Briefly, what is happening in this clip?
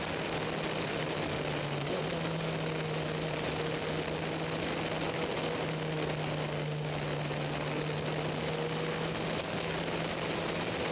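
Onboard sound of a Caterham SP/300.R sports-racing car lapping a track. The engine runs at speed with a fairly steady note that steps and glides in pitch a few times, under a continuous rush of wind in the open cockpit.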